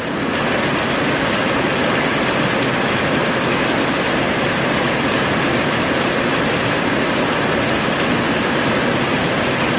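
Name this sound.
rain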